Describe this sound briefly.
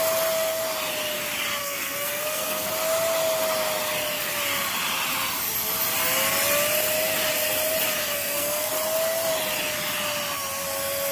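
Cordless stick vacuum running over carpet, its motor whine dipping and recovering in pitch as the head is pushed back and forth.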